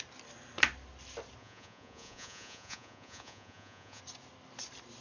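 Trading cards being handled and sorted by hand: faint slides and soft clicks of card on card, with a sharper tap about half a second in.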